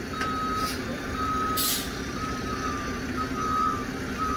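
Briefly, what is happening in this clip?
Semi truck's reversing alarm beeping in a steady even series over the diesel engine running, as it manoeuvres a flatbed trailer at a loading dock.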